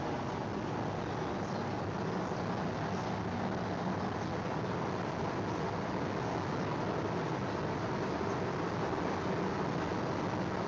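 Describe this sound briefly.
Steady in-cabin noise of a Pontiac Grand Prix GXP cruising at speed: road and wind noise over the low drone of its V8.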